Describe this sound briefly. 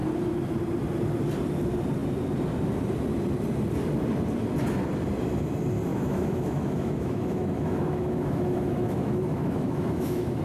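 JR 485-series 'Yū' joyful train pulling out and running past, a steady hum from its underfloor equipment over the rumble of the wheels.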